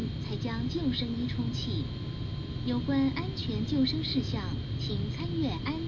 Beigan Airport, Taiwan - In the cabin
In the cabin